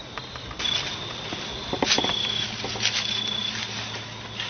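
Dry leaf litter crunching and rustling in irregular bursts, starting about a second in, with a few sharper cracks. Crickets trill steadily underneath.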